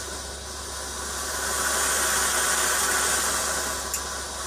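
Weijie 999 gravity-feed industrial steam iron releasing steam from its soleplate in a steady hiss that swells slightly midway, with a light click about four seconds in.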